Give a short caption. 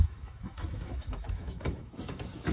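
A camper trailer's entry door being handled and footsteps stepping up into the trailer, with several sharp clicks and knocks over low thumps.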